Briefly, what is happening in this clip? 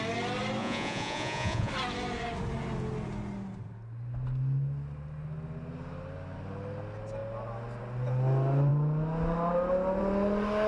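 BMW M car engine heard from inside the cabin under hard acceleration.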